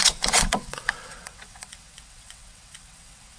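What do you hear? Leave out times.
Air Venturi Avenger .22 PCP air rifle.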